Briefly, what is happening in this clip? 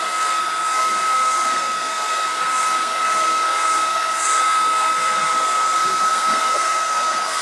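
Handheld hot-air dryer blowing steadily, a rush of air with a steady high whine, drying freshly applied chalk ink on a terry cloth bib.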